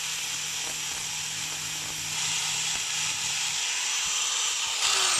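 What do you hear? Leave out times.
Electric angle grinder grinding down a weld bead on a steel bolt.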